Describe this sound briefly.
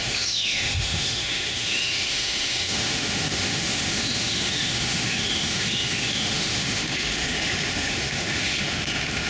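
Birds calling.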